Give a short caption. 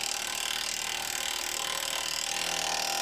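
Cordless power drill running continuously, driving a suspension bolt tight on a car's new lower control arm.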